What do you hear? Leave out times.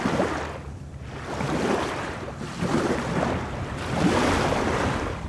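Small waves washing against a rocky shore, a soft hiss that swells and fades several times.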